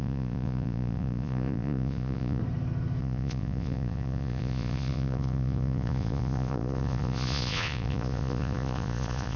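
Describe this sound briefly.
A motor vehicle engine, started moments before, running steadily at low revs while it moves the trailer.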